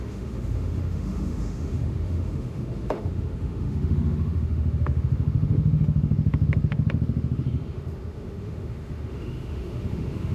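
A motor vehicle engine running close by in street traffic, swelling to its loudest about five and a half to six and a half seconds in and then fading, over a steady low background rumble, with a few sharp clicks.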